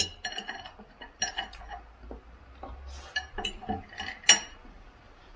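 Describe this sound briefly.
Knife and fork clinking and scraping against a plate while cutting rye bread with fried egg.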